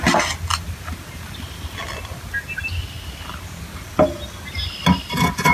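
Stainless steel pan knocking and scraping against a cast-iron wood stove as it is lifted off the top and slid into the firebox. There are a couple of clinks at the start and a louder cluster of clanks near the end.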